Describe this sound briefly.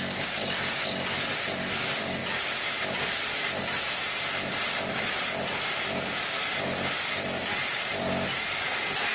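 Bosch rotary hammer boring through a concrete block wall with a 2.5-inch core bit, running loud and continuously.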